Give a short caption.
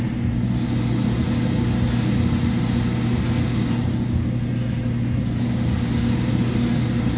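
Steady low machine hum at a constant pitch, with a faint hiss that rises and falls over it.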